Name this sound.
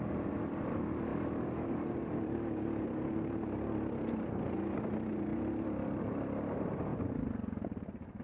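ATV engine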